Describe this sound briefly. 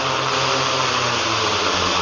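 Xaircraft hexacopter's six brushless electric motors running at a steady speed during a frame vibration test.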